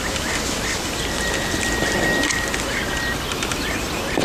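Open-air ambience with small bird chirps every half second or so, a thin steady high tone for about two seconds in the middle, and two sharp clicks, the louder one near the end.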